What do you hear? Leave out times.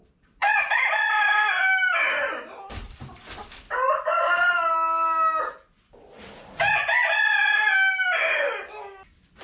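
Rooster crowing over and over.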